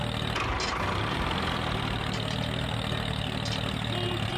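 A tractor engine idling steadily.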